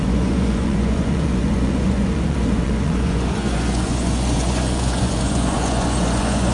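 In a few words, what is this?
hum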